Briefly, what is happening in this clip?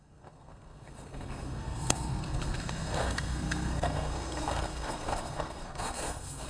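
Paintball marker firing, picked up close by a camera mounted on the gun.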